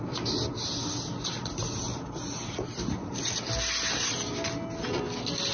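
Sheets of book paper being folded and creased by hand: repeated dry rustling and rubbing strokes with a few light taps. The longest, loudest rustle comes about two thirds of the way through.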